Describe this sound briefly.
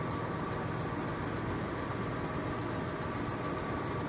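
Heavy diesel engines of earthmoving machinery running steadily at low revs, with small shifts in pitch now and then.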